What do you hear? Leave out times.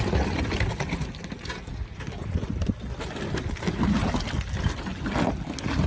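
Toyota Hilux pickup creeping down a steep rocky slope: its tyres crunch and grind over loose stones, with irregular knocks and clatters of rock under the wheels over a low rumble.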